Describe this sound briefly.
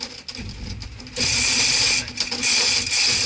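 Manual chain hoist (chain fall) being worked: rapid ratchet-pawl clicking and chain rattle.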